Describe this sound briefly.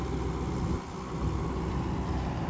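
Mahindra 595 DI Turbo tractor's diesel engine running steadily under load while it drives a rotavator through the soil, its exhaust fitted with a quiet silencer.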